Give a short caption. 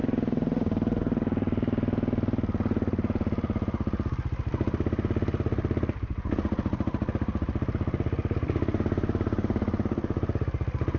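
Honda Montesa Cota 4RT 260 cc four-stroke single-cylinder trials bike engine running under way at low to middling revs. The engine speed rises and falls with the throttle, and it dips briefly several times where the throttle is closed for a moment.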